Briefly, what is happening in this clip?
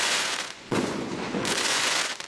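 1.3G firework barrage cakes firing: a rapid series of sharp bangs over dense crackling from bursting stars.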